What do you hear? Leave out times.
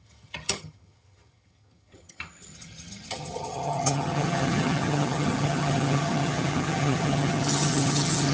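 Wood lathe starting up after a few light handling knocks.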